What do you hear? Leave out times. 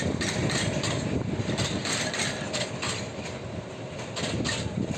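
Narrow-gauge railway passenger carriages rolling past on the rails: a steady low rumble with irregular clanks and rattles from the wheels and couplings.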